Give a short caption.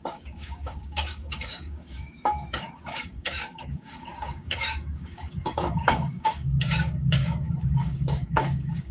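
Bori (sun-dried lentil dumplings) being fried and stirred in a wok: a spatula scrapes and clicks against the pan over and over.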